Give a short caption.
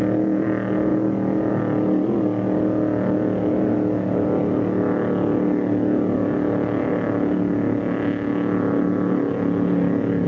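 Offshore racing powerboat's engines running at speed in a steady, even drone.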